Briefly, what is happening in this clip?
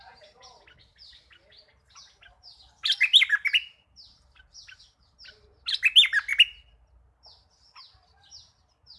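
Stripe-throated bulbuls singing.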